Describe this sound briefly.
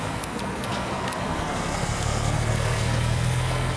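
Road traffic: cars driving past at a steady level, tyre and engine noise.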